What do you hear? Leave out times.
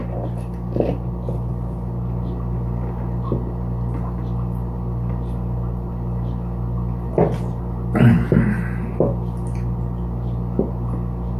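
Drinking water from a plastic bottle: a few short, separate gulping and handling sounds over a steady low electrical hum.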